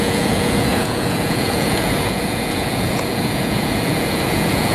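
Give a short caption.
Steady cabin noise of an Airbus A319 descending on approach: an even rush of jet engines and airflow heard from a window seat, with a few faint steady tones.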